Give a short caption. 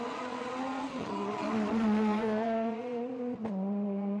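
Citroën C2 R2 rally car engines revving hard and rising in pitch through the gears as the cars pass at speed, in several passes one after another.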